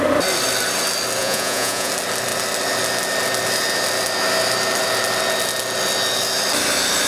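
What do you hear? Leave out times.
Metal fabrication noise on a steel tube frame: a power tool running steadily.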